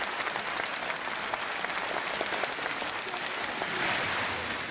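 Audience applause: a steady wash of many hands clapping, swelling about four seconds in and easing off near the end.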